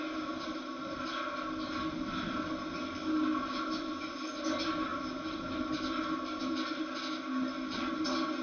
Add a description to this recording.
contact microphone recording. the tourists climbs to watchtower and then my friend tries to play some percussion...